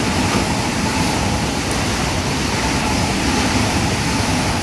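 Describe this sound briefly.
Sydney Trains Waratah electric trains.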